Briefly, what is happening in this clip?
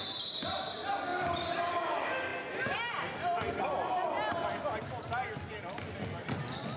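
Basketball being dribbled on a hardwood gym floor, with sneakers squeaking as players cut and drive. Voices call out over it, and the sound echoes in the large hall.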